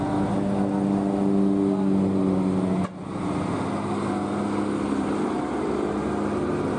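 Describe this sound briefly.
Heavy diesel trucks climbing past, engines running hard under load.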